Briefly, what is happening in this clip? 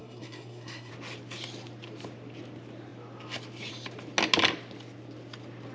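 Kitchen utensil sounds: short scrapes and clicks of a knife and utensils against a cutting board and dishes.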